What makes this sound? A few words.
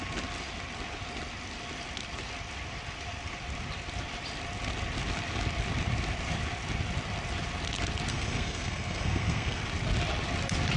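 wind noise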